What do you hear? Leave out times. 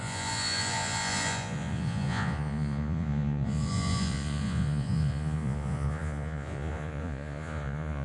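Double-stack intermodal freight cars rolling past at a grade crossing: a steady low rumble from the wheels and trucks, with thin high wheel squeals that come and go.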